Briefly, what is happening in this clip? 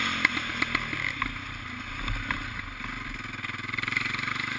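ATV engine revving and pulling hard, its pitch rising and falling with the throttle, with two brief drops as the throttle is closed. It is heard through a helmet-mounted camera.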